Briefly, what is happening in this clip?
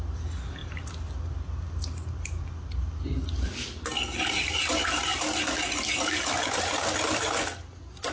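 A utensil beating ingredients in a mixing bowl.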